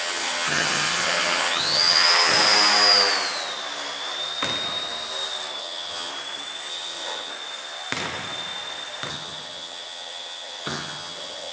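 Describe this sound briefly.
Small electric motor and propeller of a Breeze Pro FP3 indoor foam 3D plane in flight in a gymnasium.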